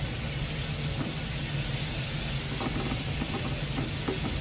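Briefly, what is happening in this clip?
Onion paste, black cumin and turmeric sizzling in oil in a nonstick frying pan, stirred and scraped now and then with a silicone spatula as the spices are fried down. A steady low hum runs underneath.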